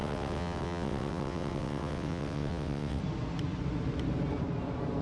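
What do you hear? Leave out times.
Lockheed T-33 Shooting Star's single Allison J33 turbojet heard from the ground as the jet flies its display.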